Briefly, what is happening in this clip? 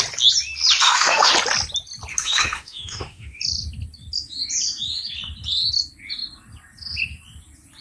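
Muddy water splashing and sloshing in a string of short bursts as hands grope and scoop through a shallow flooded field.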